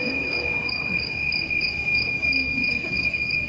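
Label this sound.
cricket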